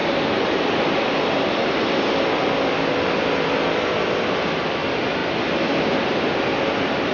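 Steady roar of airport terminal curbside ambience: light road traffic blended with the terminal's general din and a faint steady hum, with no single sound standing out.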